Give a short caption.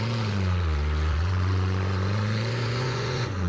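Offroad 4x4's engine revving up and down as it drives over a dirt track and past.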